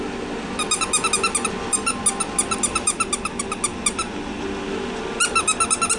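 Squeaky plush dog toy squeezed rapidly: quick runs of short, high squeaks, about eight a second. The squeaking stops for about a second past the middle and starts again briefly near the end.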